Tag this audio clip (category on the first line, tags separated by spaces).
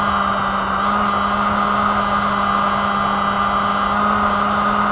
Sound effects > Objects / House appliances
Blue-brand Blue-Snowball bubble bubble-machine fan machine motor run turn-off turn-on